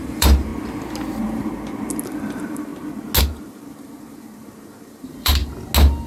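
Small hammer tapping a socket against the gudgeon pin of a Villiers 9D two-stroke piston, driving the pin out of the heated piston. Five sharp taps, widely spaced at first, the last three coming in quick succession near the end.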